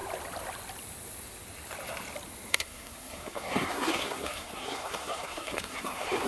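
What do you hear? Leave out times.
Footsteps wading through a shallow, rocky creek in flip-flops, each step splashing and sloshing the water.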